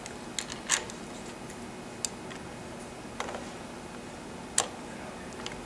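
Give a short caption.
Small sharp metallic clicks and ticks, about seven at irregular intervals, from a long screwdriver working loose the clamp screws of a Harley-Davidson front brake master cylinder on the handlebar.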